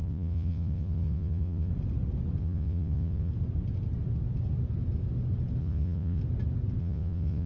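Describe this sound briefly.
Cabin noise of the L0 series superconducting maglev test train running levitated and accelerating past about 370 to 400 km/h: a steady low rumble.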